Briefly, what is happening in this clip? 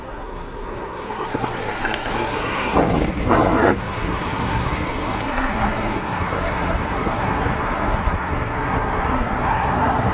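Wind rushing over the microphone, with road noise, as if from a moving ride.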